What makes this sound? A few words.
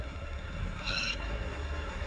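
motorboat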